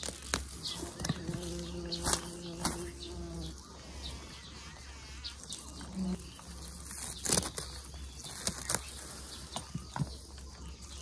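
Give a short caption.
Chive stalks being cut and pulled by hand with a small knife.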